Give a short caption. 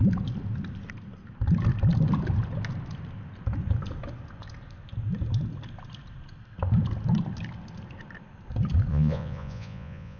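Underwater sound picked up by a GoPro in its waterproof housing on a fishing rig.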